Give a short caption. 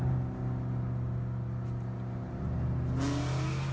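Car engines accelerating hard on a highway during a roll race, heard from inside a following car: the engine note climbs in long rising sweeps.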